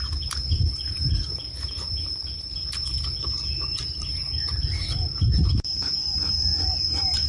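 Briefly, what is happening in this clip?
Steady high-pitched insect drone over a low rumble.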